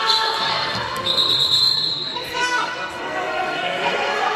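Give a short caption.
Indoor handball game sounds in a reverberant sports hall: the ball bouncing on the hall floor, overlapping shouting from players and spectators, and a few short high-pitched tones.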